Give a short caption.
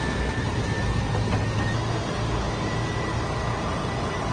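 Electric slide-out motor of a fifth-wheel RV running as the front slide room extends: a steady whine that slowly climbs in pitch.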